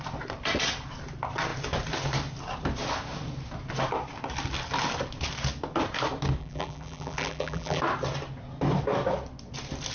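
A box of hockey trading cards being cut open and its wrapped packs pulled out and handled: irregular crinkling, rustling and small clicks of wrapper and cardboard, with one louder knock about eight and a half seconds in.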